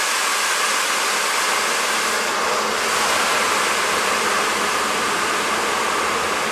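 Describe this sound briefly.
Fairchild J44 turbojet turning over during a start attempt, with a loud rushing of air through the engine.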